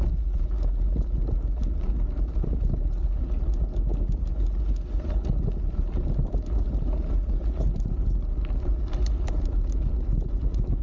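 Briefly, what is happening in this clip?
Wind buffeting the microphone of a handlebar-mounted camera on a moving mountain bike, a steady low rumble. Under it the tyres crunch over a stony dirt track, with many small ticks and rattles of gravel and bike parts scattered throughout.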